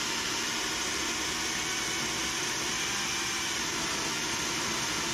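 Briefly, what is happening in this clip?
DeWalt FlexVolt 60V electric chainsaw, mounted in an Alaskan chainsaw mill, running steadily as its chain rips lengthwise through a log to cut a slab. Its motor whine wavers slightly up and down with the load.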